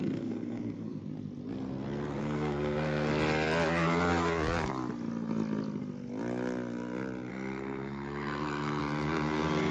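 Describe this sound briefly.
Dirt-track go-kart engines racing, their pitch rising and falling as the karts lap.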